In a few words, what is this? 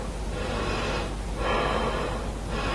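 breathing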